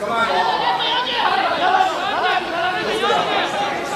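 Crowd of spectators in a large hall, many voices calling out and talking over one another at once.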